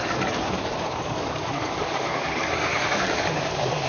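Small electric motors and gearboxes of 1/12-scale RC crawlers whirring as the trucks crawl over loose river stones, with the clatter of tyres on rock. A faint whine rises in pitch around the middle.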